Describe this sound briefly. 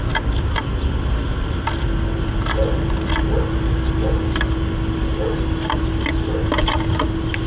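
Eurasian tree sparrow pecking seeds on a wooden feeder board: scattered sharp taps and clicks over a steady low rumble. There are two stretches with a brief silence between them.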